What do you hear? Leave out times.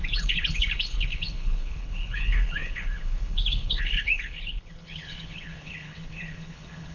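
Many songbirds singing and chirping together in a dense morning chorus of quick, overlapping calls.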